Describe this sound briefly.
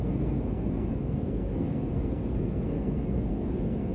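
Cabin noise inside an Airbus A320-200 descending on final approach: a steady, low rush of airflow and jet engines, with a faint steady whine above it.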